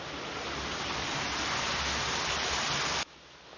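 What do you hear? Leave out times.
Small waterfall cascading over boulders: a steady rush of falling and splashing water.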